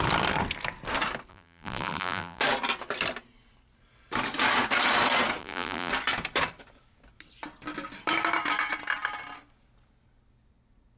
Sound effects > Other mechanisms, engines, machines
A manual lever-operated can crusher with associated sounds. Recorded with a TASCAM DR-05X.